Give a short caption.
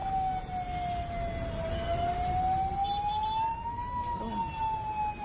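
Fire engine siren wailing.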